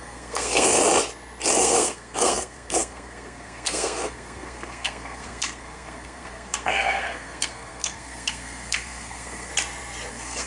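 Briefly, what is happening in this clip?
Mukbang eating sounds.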